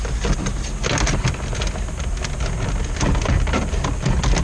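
Plastic dash trim of a Toyota Tundra creaking and clicking as it is pried loose with a plastic trim tool, with a few sharp clicks about a second in and several more in the last second and a half.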